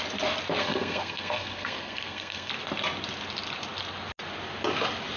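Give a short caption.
Ghee tempering of cashews, green chillies, black pepper and cumin sizzling in a metal kadai, stirred with a metal spoon that clicks and scrapes against the pan.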